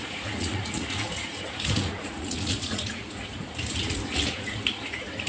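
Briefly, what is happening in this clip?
Kitchen tap running into a stainless-steel sink, the water splashing over a hand held under the stream, with scattered small clicks and knocks.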